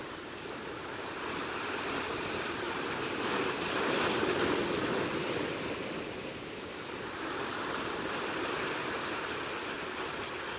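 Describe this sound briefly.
Sea waves breaking and washing over the rocks of a jetty.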